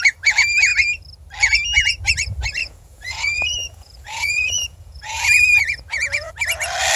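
Two long-billed curlews giving alarm calls as they dive-bomb an intruder near their nest: a rapid string of loud, harsh calls whose pitch wobbles up and down, with a harsher, noisier call near the end. A low rumble runs underneath.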